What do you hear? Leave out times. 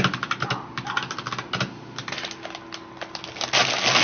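Clicky typing on a mechanical keyboard.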